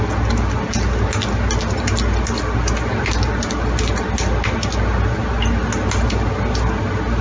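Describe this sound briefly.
Wet hands patting and shaping soft, papaya-tenderised raw beef mince into a kabab patty.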